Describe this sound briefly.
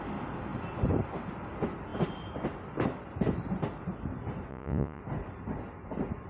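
MMTS suburban electric multiple-unit train running on the rails, heard from its open doorway.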